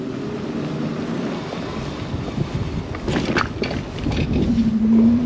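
E-bike ridden slowly over tarmac, with tyre rumble and wind buffeting the microphone. A few short clicks come about three seconds in, and a steady low hum sounds for about a second and a half near the end, then cuts off.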